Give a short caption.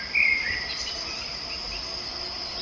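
A steady, high-pitched insect chorus runs throughout.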